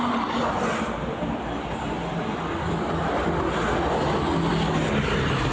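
Steady, loud roadside vehicle noise: traffic passing close by, with a low engine hum running underneath.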